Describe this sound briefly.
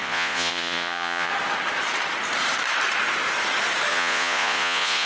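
Ice hockey play in a rink.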